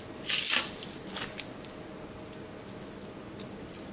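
The membrane (silver skin) being peeled by hand from the bone side of a raw rack of pork spare ribs. It makes three short tearing rustles in the first second and a half, the loudest about half a second in, then only faint handling.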